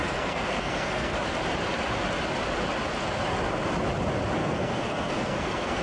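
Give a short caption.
Small waves lapping and washing up onto a sandy shore, a steady rushing wash.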